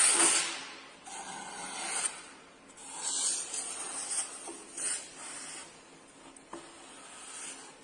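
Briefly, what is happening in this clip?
Paint being dragged across a large flat board with a painting tool, in repeated scraping strokes.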